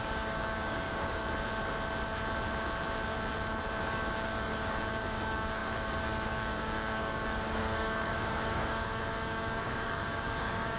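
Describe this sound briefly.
Steady hum of several fixed tones over a hiss, picked up by the onboard FPV audio of a 900mm Popwing electric flying wing; pitch and level stay unchanged.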